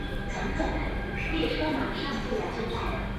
South Shaanxi Road Station, Shanghai - On the platform
On the platform waiting for the train, Voice message broadcasting station, Binaural recording, Zoom H6+ Soundman OKM II
Shanghai, China